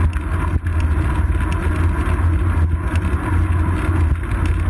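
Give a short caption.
Steady, loud low rumble of wind and road vibration picked up by a seat-post-mounted GoPro Hero 2 on a moving bicycle.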